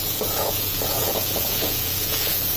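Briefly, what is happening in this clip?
Spinach and grated-coconut fry sizzling in oil in a pan while a ladle stirs it, scraping and knocking against the pan.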